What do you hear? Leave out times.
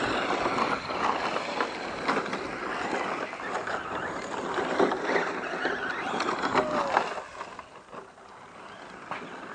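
Radio-controlled short-course trucks driving at a distance: a faint, uneven electric motor whine that swells and fades, with a few short knocks.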